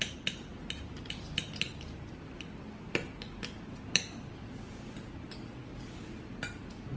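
Metal knife and fork clinking and scraping on a ceramic plate as cooked chicken is shredded: a run of irregular sharp clinks, the loudest about four seconds in.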